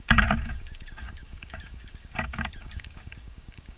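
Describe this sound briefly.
A flock of small birds feeding on snow: three short flurries of fluttering wings.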